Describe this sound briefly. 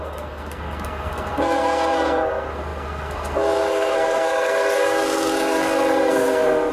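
Norfolk Southern diesel freight locomotive's multi-chime air horn sounding the grade-crossing signal: long, long, short, long, the last blast cutting off as the locomotive passes close by. A low diesel rumble runs under the horn as the train approaches.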